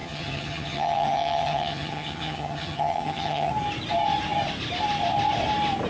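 A zebra finch colony chirping faintly, overlaid by a repeated low cooing call: level, stepped notes of half a second to a second each, coming about once a second.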